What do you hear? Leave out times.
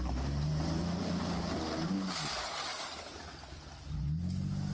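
Lifted Jeep's engine revving hard under load while climbing an iced rock ledge in a creek, with tyres spinning and throwing water.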